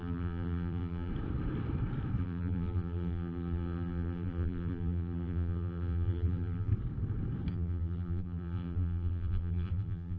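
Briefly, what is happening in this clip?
O-gauge model train running on its track.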